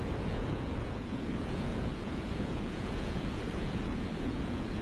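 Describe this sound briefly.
Loud, steady rush of wind over the microphone of a camera carried on a wingsuit pilot in fast gliding flight. It rises sharply in the first moments as the jump begins.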